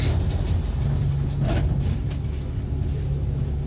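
Alexander Dennis Enviro400 double-deck bus engine running steadily, heard from inside near the front. Two short hissing rushes come over it, one at the start and one just under two seconds in.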